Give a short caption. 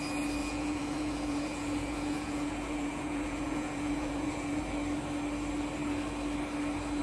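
A 22 kW single-shaft multi-rip circular saw (Perun MSP-1300) runs steadily with a strong hum while ripping three stacked 3 mm HDF sheets into strips.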